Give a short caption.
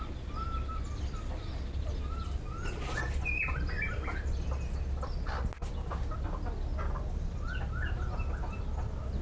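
Chickens clucking now and then, short scattered calls over a steady low hum.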